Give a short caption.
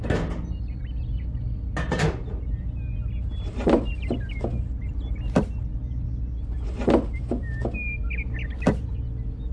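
A series of sharp knocks and clicks, some coming in quick groups of two or three, over a steady low hum.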